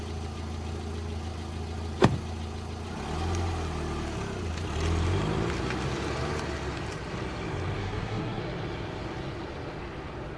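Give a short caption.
Car engine running with a steady low hum.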